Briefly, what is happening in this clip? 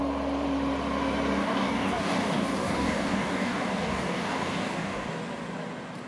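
Intermodal container freight train running through on the near track.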